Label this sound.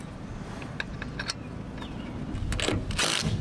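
impact driver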